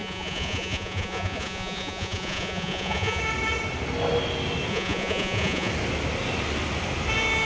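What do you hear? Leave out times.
Busy city traffic at a junction: scooter, motorcycle and car engines running under a steady low rumble, with vehicle horns honking several times.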